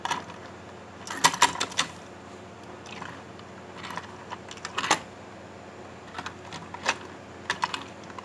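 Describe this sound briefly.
A worn toy semi-truck and trailer handled on a wooden desk: irregular clicks, taps and short rattles as it is picked up, turned and set down, some in quick clusters.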